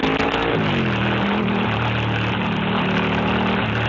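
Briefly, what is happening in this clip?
Ducati motorcycle engine running at speed, its pitch rising as it revs up and falling back again and again with throttle changes and gear shifts.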